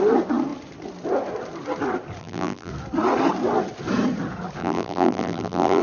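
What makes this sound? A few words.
tiger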